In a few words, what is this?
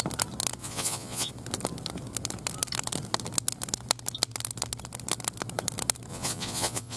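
crackling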